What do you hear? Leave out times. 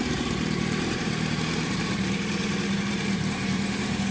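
2010 Yamaha YZF-R1's crossplane inline-four engine idling steadily, with four short throttle blips that rise and fall in pitch. The stable idle is one of the points given for the engine's good condition.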